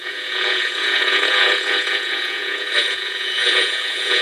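Rushing static from a very simple single-coil (non-superheterodyne) shortwave receiver as its variable capacitor is tuned. The noise swells up within the first second and stays loud, with no clear station. This is a reception peak of band noise rather than a single station, the sign of the set's low selectivity.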